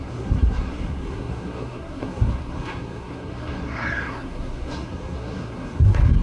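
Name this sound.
cat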